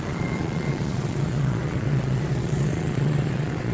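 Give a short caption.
Steady road traffic noise: motor vehicle engines running with a low hum that swells and fades slowly.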